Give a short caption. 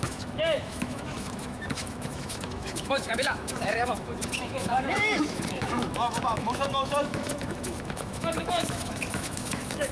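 Basketball play on an outdoor hard court: a ball bouncing and players' running footsteps as irregular knocks, mixed with players shouting.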